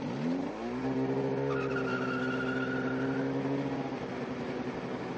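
Snowmobile engine revving up as it pulls away over the first second, then running at a steady speed.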